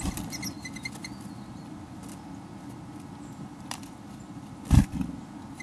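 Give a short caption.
Outdoor winter ambience at a ground feeding spot.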